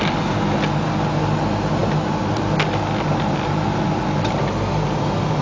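Steady engine and road noise inside the cabin of a 1988 Isuzu Trooper with its 2.6-litre four-cylinder engine running, with a few light ticks.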